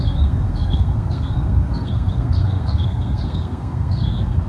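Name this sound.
chirping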